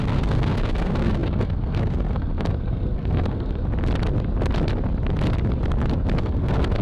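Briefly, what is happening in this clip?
Loud, steady wind rumble buffeting a bicycle-mounted camera's microphone as the bike rides along.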